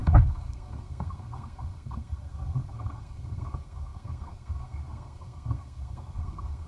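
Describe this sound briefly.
Wind on the microphone and water moving against a fishing kayak.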